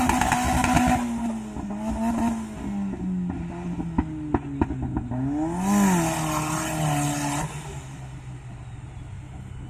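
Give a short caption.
Off-road 4x4 engine revved hard in about five bursts. Each burst rises, holds and drops away as the vehicle climbs over a sand mound and claws through a dirt pit, with a few sharp clatters of the bodywork in between.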